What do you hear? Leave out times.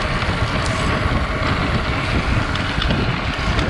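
Wind buffeting the microphone on a mountain bike ridden along a dirt trail, with tyre noise and scattered small knocks and rattles from the bike.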